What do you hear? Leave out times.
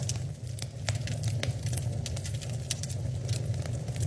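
Wood fire crackling in a fireplace: frequent sharp, irregular pops and snaps over a low steady rumble.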